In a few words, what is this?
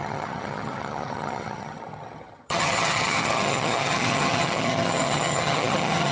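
air blower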